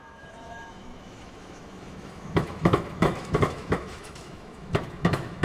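A low-floor tram passing close by, its steel wheels clacking over track joints: a dozen or so sharp, unevenly spaced clacks starting about two seconds in, over general street noise.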